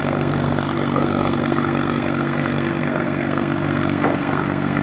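Engine of a wooden river cargo barge running steadily under way, a low, even drone with a hiss over it.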